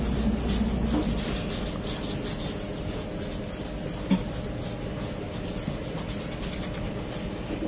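Felt-tip markers rubbing on paper in quick back-and-forth colouring strokes, faint, with one small tap about four seconds in.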